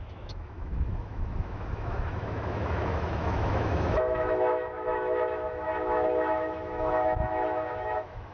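Diesel freight locomotive's air horn sounding one long blast of about four seconds, several notes held together, then cutting off. Before the blast, the rumble of the approaching CSX train grows louder, with low wind buffeting on the microphone.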